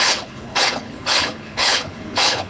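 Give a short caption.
Pole lathe bowl turning.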